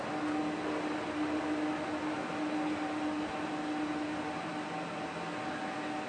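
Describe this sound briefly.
Gondola ropeway station machinery running with a steady hum and a constant pitched tone, as the cabins travel through the station.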